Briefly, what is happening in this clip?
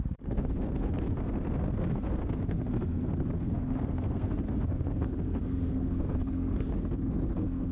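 Motorcycle engine running at a steady, low road speed, with wind noise on the microphone.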